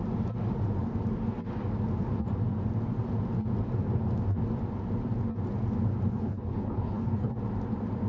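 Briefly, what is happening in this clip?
Cabin noise of a VW Passat B7 driving steadily at speed: constant low rumble of engine and tyres on the road heard from inside the car.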